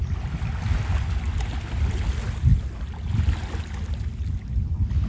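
Wind buffeting the microphone in an uneven, gusting rumble over small waves lapping at the sand.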